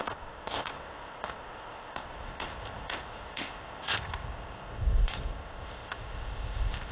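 Hatchet chopping dead, dry branches off a fallen tree: about a dozen sharp, cracking strikes at an uneven pace.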